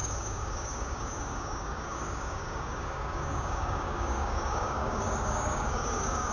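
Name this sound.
chirping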